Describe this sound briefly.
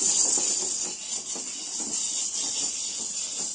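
White jowar (sorghum) grains roasting in a hot pan, crackling and rattling as they are stirred and pressed around with a cloth bundle, over a steady hiss.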